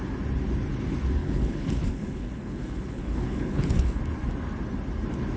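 Car engine idling, heard from inside the cabin as a steady low rumble.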